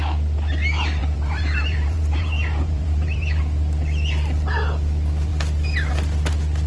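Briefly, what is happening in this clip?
Birds chirping.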